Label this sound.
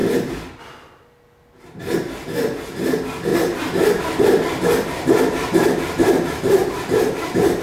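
back saw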